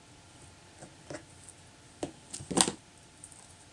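A few light clicks and taps from hands handling rubber-stamping tools (a clear stamp, acrylic block and ink pad), with the loudest cluster a little under three seconds in.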